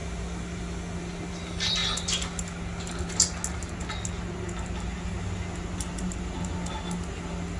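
Metal gauge rod clinking and scraping against the fill pipe of an underground fuel storage tank as it is drawn up after a water-finding paste test: a cluster of sharp clicks and scrapes a little over one and a half seconds in, then a few lighter ticks. Behind it is a steady low hum.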